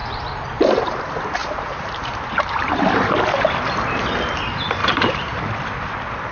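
A loaded Canadian open canoe being pushed off and paddled away: a sharp knock about half a second in, then a run of paddle strokes splashing and water sloshing against the hull, over the steady rush of the river.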